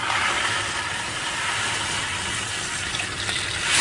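Coarse salt poured from a plastic bag into a pot of water: a steady hiss of grains streaming into the water, with a louder rush near the end.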